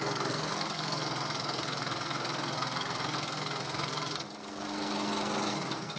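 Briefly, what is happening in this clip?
Hegner scroll saw (fretsaw) running steadily, its reciprocating blade cutting a circle out of plywood.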